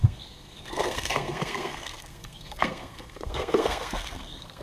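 A hooked bass splashing at the surface in several bursts as it is fought on the line, with a sharp thump just after the start.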